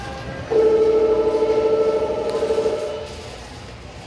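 A loud held tone with a few stacked pitches. It starts sharply just under a second in, wavers for about two seconds and then fades out, over a steady store background hum.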